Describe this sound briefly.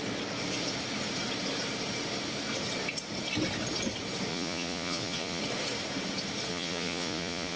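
Washing up at a stainless-steel sink: water running in the basin with scattered clatters and knocks, over a steady hiss.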